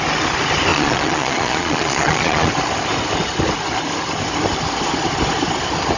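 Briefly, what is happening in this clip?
Motorbike engine running steadily on the move, with wind rushing over the microphone.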